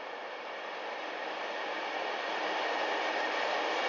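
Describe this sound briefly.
Virgin Trains Class 390 Pendolino electric train approaching and running past along the platform.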